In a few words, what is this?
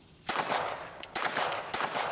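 pistol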